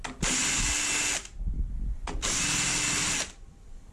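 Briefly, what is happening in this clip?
Cordless drill-driver with a socket extension spinning out the valve-cover screws on a three-cylinder EB petrol engine.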